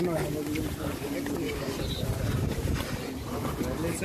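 Indistinct voices of people talking nearby, with a few low thumps about two and a half seconds in.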